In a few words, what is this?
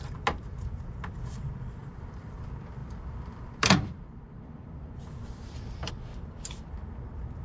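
ratchet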